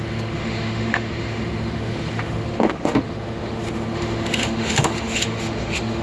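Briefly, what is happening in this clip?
A steady mechanical hum, with scattered sharp clicks and knocks over it.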